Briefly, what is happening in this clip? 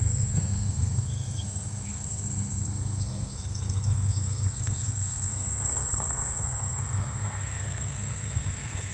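Steady high-pitched chorus of insects in a summer meadow, with a low rumble underneath.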